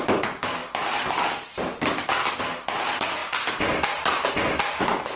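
Plastic Amazon Kindle tablet slammed again and again onto a ceramic tile floor: a rapid string of sharp clacks and clattering bounces, starting after a brief silence.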